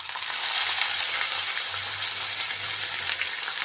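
Chopped ginger sizzling in hot sesame oil in a wok: a steady frying hiss full of fine crackles, which jumps up as the ginger goes in and is strongest over the first couple of seconds.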